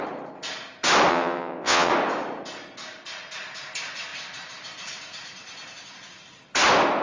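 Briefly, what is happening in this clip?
A short-barrelled Kimber 1911 pistol in .45 ACP fired in rapid strings of shots, with short pauses between strings. Each shot rings and echoes in the indoor range.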